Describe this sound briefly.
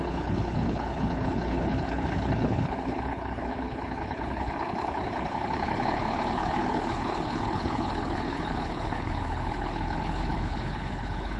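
Scania R124 tractor unit's diesel engine pulling away and driving across a gravel yard, the engine note rising and falling with the throttle.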